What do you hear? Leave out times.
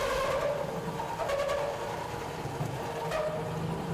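Cordless drill cutting a hole down through the steel floor of a Nissan D21 pickup bed.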